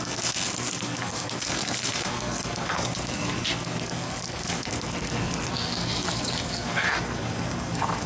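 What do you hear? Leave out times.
Water from a plastic watering can sprinkling onto garden soil and leaves: a steady patter with many small scattered ticks.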